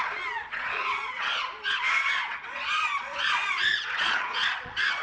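Several chimpanzees screaming, loud high-pitched screams rising and falling and overlapping in quick succession: the agitated screaming of a chimpanzee fight.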